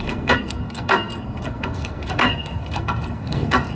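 Hydraulic bottle-jack shop press being pumped to force a bearing and shaft out of a GY6 scooter case under load: four sharp metallic clicks at uneven gaps, each with a brief high ring.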